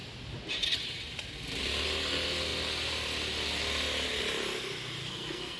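A motor scooter passes close by, its small engine running steadily for a few seconds from about one and a half seconds in, then easing off as it moves away.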